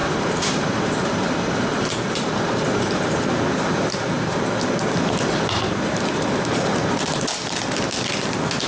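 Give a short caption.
Hands handling a cardboard phone box and its plastic-wrapped insert.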